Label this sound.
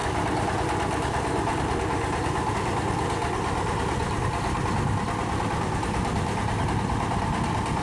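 diesel engine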